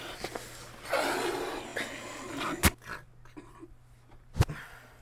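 A person breathing heavily in breathy gusts, with two sharp clicks a little under two seconds apart in the middle, over a steady low hum.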